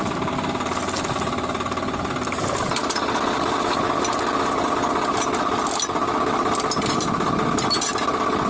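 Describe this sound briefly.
Farm tractor diesel engines running steadily with a rattling beat.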